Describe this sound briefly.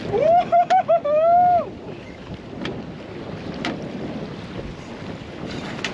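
Wind on the microphone and choppy sea around a small open boat: a steady rush of noise with scattered sharp knocks throughout.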